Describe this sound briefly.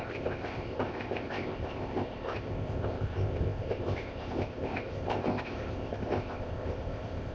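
Passenger train wheels clattering over rail joints and yard pointwork as the train pulls out, in irregular clusters of clacks over a steady low rumble.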